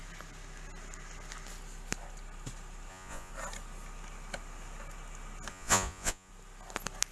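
Steady low hum of the car's 2.2-litre four-cylinder idling, heard from inside the cabin, with small clicks of the dashboard trim being handled. About five and a half seconds in come two loud clunks close together from the centre console panel.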